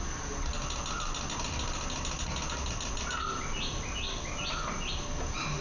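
Computer mouse scroll wheel ticking rapidly for a couple of seconds, starting just under half a second in, then birds chirping over and over, short stepped calls.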